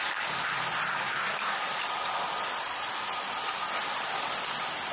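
Insect chorus in a dry corn field: a steady, high-pitched trill that never breaks. A few faint rustles of dry corn leaves come in the first two seconds.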